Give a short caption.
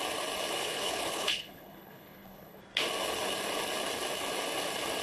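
High-voltage electrical discharge through argon gas in a homemade plastic-tube ion drive: a steady hiss with a high whine.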